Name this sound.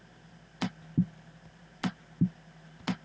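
clicks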